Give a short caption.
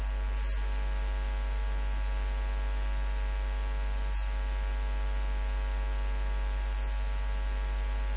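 Steady electrical mains hum: a strong low drone with a ladder of fainter, evenly spaced higher tones above it, unchanging throughout.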